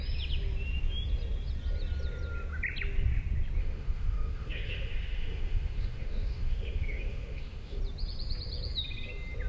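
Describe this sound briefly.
Blue-and-white flycatcher singing: repeated short, sweeping warbled phrases.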